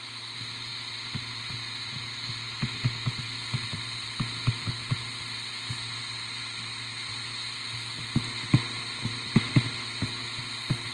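Irregular soft taps and clicks of a stylus on a touchscreen during handwriting, in two clusters, over a steady low hum of room noise.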